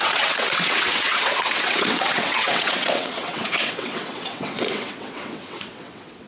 Sound effects > Human sounds and actions
30 people standing around a microphone eating an apple